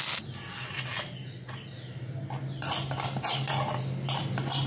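Frying sizzle that cuts off sharply about half a second in. After a quieter stretch, from about three seconds in, a run of clinks and scrapes of a metal spoon against a dish.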